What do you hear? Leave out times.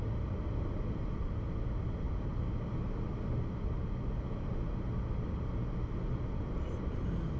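Steady road noise from a car cruising at highway speed, heard from inside the cabin.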